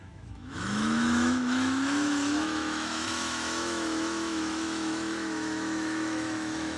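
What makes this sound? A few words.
truck engine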